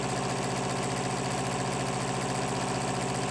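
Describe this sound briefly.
A small cordless-drill DC motor, fed from a battery charger, spinning a Buhler printer motor as a generator. It runs with a steady whine made of several held tones that never changes or stops, so the charger has not cut out from the motor drawing too many amps.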